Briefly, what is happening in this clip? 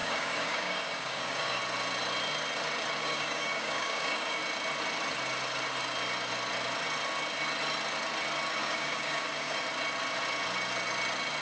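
Circa-1948 Gorton 8-1/2D milling machine running under cut, its cutter milling the face of an aluminum casting. The result is a continuous machining noise with steady high-pitched tones over it.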